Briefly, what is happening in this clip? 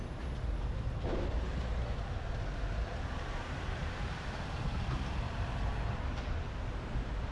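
Road traffic on a busy high street, heard from a moving bicycle: cars, vans and a double-decker bus running past over a steady low rumble.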